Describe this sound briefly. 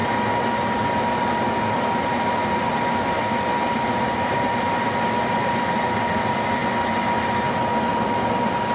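Monarch 10EE lathe running and machining a cast-iron chuck backing plate, with a steady high whine.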